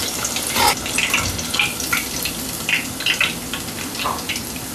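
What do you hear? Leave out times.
Breaded chicken pieces deep-frying in hot oil: a steady sizzle with crackling pops and a few sharper clicks.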